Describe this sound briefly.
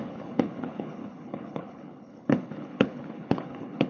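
Aerial fireworks shells bursting, many sharp bangs in quick succession over a continuous crackle.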